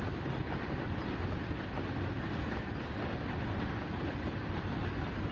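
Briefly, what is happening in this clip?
Diesel-hauled freight train passing.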